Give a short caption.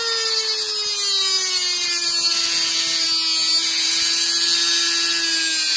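Dremel rotary tool with a cut-off wheel cutting through a model truck's body.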